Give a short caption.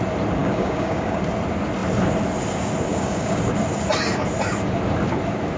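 Tokyo Monorail 2000 series train running, heard from inside the car: a steady rumble of its rubber tyres on the guideway with a constant hum.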